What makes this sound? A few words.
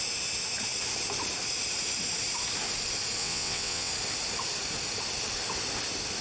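cicada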